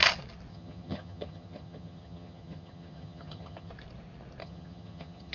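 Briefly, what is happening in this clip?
Biting into crisp toast.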